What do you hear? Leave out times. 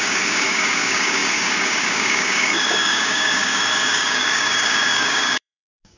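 Electric food processor running at speed, whipping egg whites for meringue: a steady motor whine with a high-pitched tone.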